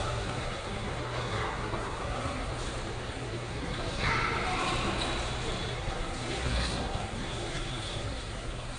桃園火車站, Taoyuan City - In the station hall
In the station hall, Station broadcast message sound, Luggage, lunar New Year
Binaural recordings, Sony PCM D100+ Soundman OKM II
Taoyuan City, Taiwan, 15 February 2018